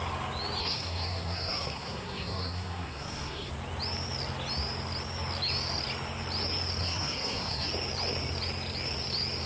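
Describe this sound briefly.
Swifts calling.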